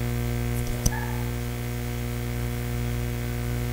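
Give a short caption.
Steady low electrical mains hum with a stack of even overtones.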